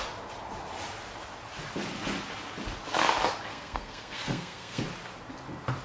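A cloth being handled and wiped, rustling in two louder swishes, one just after the start and one about three seconds in, with a few softer rustles and light knocks between them.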